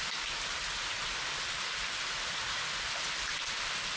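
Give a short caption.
Rain falling steadily, with scattered single drops ticking sharply on nearby surfaces.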